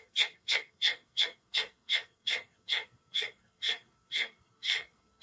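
Breath of Fire: short, forceful rhythmic breaths, about three a second at first and gradually slowing to about two a second, as the rapid breathing is brought down toward a normal pace.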